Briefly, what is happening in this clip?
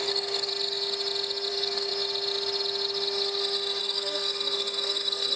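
CNC milling machine spindle running at high speed while its cutter wet-mills a stone slab under a water coolant jet. It gives a loud, steady high whine with a lower hum beneath it, unchanging throughout.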